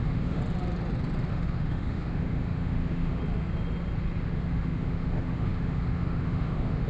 In front of a convenience store, Night traffic sounds, Binaural recordings, Sony PCM D50 + Soundman OKM II